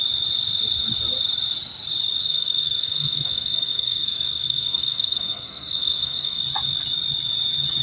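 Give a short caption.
Steady chorus of night insects, crickets among them: a continuous high-pitched trill with a faster pulsing call above it.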